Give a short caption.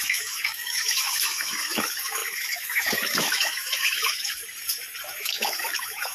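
Shallow stream trickling over stones, with scattered splashes and rustles.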